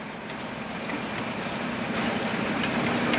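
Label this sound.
diesel locomotive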